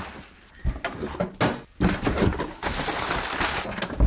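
Rustling and scraping of cardboard and foam packing as an oscilloscope is handled in its shipping box, with a few short knocks. The rustling grows denser about halfway through.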